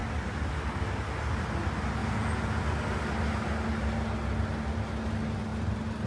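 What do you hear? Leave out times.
Road traffic passing close by on a busy multi-lane road: engines and tyre noise.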